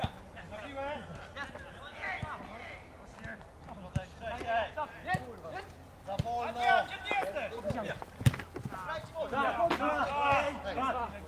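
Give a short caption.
Football players calling and shouting to one another during play, with a few sharp thuds of the ball being kicked.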